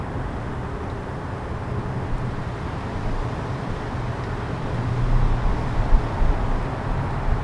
N Nevada Ave, Colorado Springs, CO, USA - East Campus Apartments
A soundscape of the new East Campus Appartments facing North. The recorder is on a tripod placed on the rim of the fireplace near the quad. It is about 2ft off the ground.
26 April 2018, 21:16